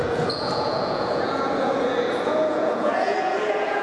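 Players calling out in an echoing sports hall during a futsal match, with thuds of the ball on the court. A thin high tone starts about half a second in and drops slightly in pitch over a couple of seconds.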